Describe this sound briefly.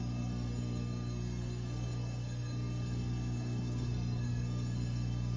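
Steady low electrical hum with a set of faint steady tones above it, unchanging; no other sound.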